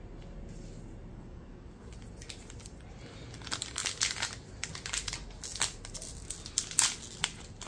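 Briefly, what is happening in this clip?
Foil booster-pack wrapper crinkling and tearing as it is pulled open by hand.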